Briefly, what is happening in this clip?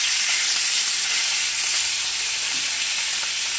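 Boneless chicken thighs frying in hot toasted sesame oil in a skillet: a steady sizzling hiss.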